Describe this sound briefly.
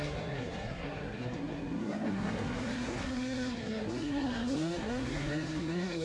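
2021 Husqvarna TC250 single-cylinder two-stroke dirt bike engine with an FMF Fatty pipe and Ti Powercore 2.1 silencer, ridden hard: its loud exhaust pitch climbs and drops again and again as the throttle is opened and chopped.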